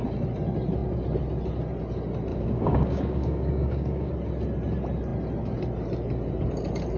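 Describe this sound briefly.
Small fishing boat's engine running steadily under way, a low, even rumble.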